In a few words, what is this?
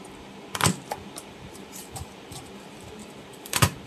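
knife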